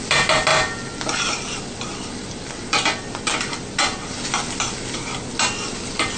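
Chopped onion sweating in oil in a stainless steel frying pan with a steady sizzle, while a spoon stirs it, scraping and clinking against the pan. The loudest sounds are three quick knocks of the spoon on the pan about half a second in. Sharper strikes keep coming every second or so after that.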